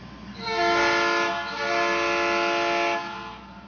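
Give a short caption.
Diesel locomotive air horn sounding a chord of several tones.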